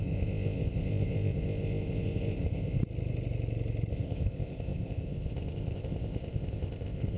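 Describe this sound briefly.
BMW R75/5 air-cooled flat-twin motorcycle engine running at low revs as the bike slows.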